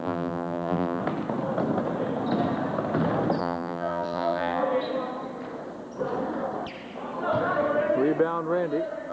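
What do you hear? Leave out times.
Indistinct crowd and player voices in a gym, with a basketball bouncing on the hardwood floor and scattered thuds of play.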